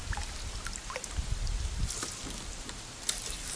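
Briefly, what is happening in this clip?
Low knocks and handling bumps on a kayak.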